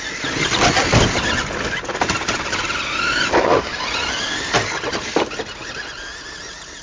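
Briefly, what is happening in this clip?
Electric motor and gearbox of a radio-controlled New Bright Hummer H2 toy truck whining, rising and falling in pitch as it speeds up and slows down. It is loudest in two stretches.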